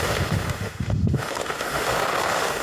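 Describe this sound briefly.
RC drift car's tyres scraping and sliding over rough, gritty ground, picked up by a camera mounted on the car.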